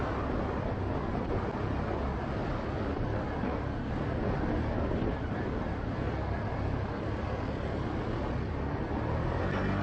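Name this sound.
ATV engine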